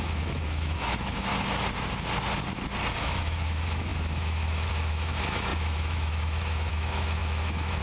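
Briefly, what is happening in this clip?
Small-engine pressure washer running steadily, with the hiss of its high-pressure spray from the wand; the engine's note shifts several times.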